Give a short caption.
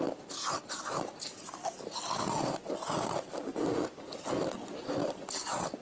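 Close-up biting and chewing of clumps of soft white frost ice, a rapid, irregular run of crisp crunches throughout.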